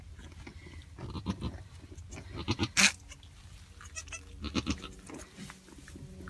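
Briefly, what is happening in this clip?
Straw rustling and scuffing as newborn goat kids are handled in a straw bed, with a few sharp knocks.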